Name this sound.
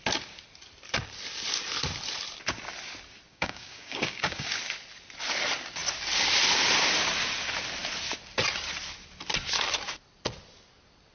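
hoe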